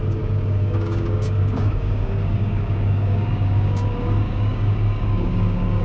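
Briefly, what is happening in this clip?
Fendt 724 Vario tractor's six-cylinder diesel running steadily under load as it pushes a front snow plow. A low drone carries a whine that drifts up and down in pitch, with short clicks and scrapes now and then.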